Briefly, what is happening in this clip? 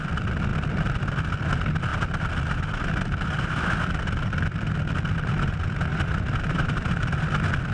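Freefall wind rushing past a skydiver's helmet camera microphone: a loud, steady roar with a constant whistle above it.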